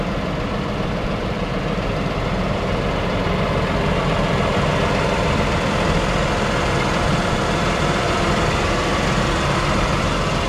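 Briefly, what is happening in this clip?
Deutz-Fahr Agrotron 6155's six-cylinder diesel engine idling steadily.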